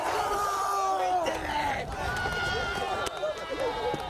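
A group of football players shouting and cheering in celebration, many voices yelling over one another. A sharp click sounds about three seconds in.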